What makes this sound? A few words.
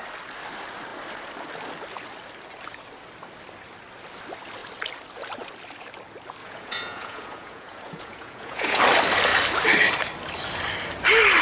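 breathing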